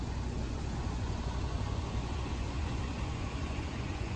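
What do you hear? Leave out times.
Steady low rumble of an idling bus engine.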